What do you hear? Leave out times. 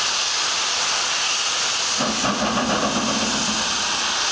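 Steam locomotive LMS Princess Royal class 6201 Princess Elizabeth hissing steam loudly and steadily as it starts away, with white steam pouring from its front end.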